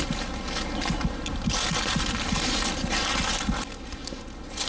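Footsteps crunching and rustling through dry fallen leaves on a forest floor, an uneven run of crunches underfoot.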